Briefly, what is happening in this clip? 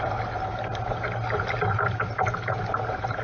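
Kayak on a river: small irregular splashes and knocks of paddle and water against the hull, over a steady low hum.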